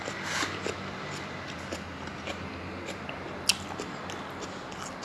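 Person chewing crisp raw salted vegetables close to the microphone: soft, irregular crunches, with one sharper click about three and a half seconds in.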